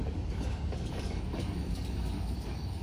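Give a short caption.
Union Pacific freight train rolling past.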